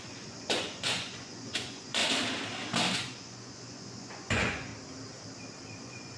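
Metal tray clattering into the racks of a small electric oven in a few sharp knocks, then the oven's metal door shut with one loud clack about four and a half seconds in.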